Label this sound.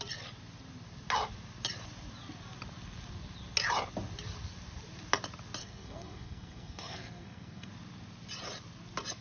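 stir-frying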